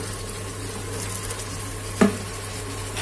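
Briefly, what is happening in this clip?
Onions and white wine sizzling gently in an electric multicooker's non-stick pot as the wine cooks off, stirred with a silicone spatula, over a steady low hum.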